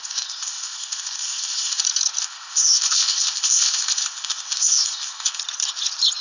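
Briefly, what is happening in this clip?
European starlings feeding at a bird feeder: frequent light taps and scratches of bills and feet on the feeder.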